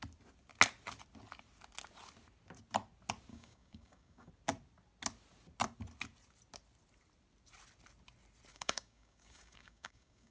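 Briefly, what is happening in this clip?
Soft, sticky butter slime made from slime mixed with Play-Doh, pressed and stretched by hand on a wooden board.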